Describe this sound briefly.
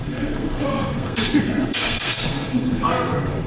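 Steel swords clashing in a fencing bout, a handful of sharp metallic strikes, each ringing briefly.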